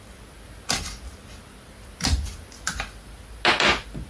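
Several sharp clicks and knocks as AA batteries are worked out of the radiosonde's plastic battery holder and set down on the work mat, the loudest a quick pair and a final knock near the end.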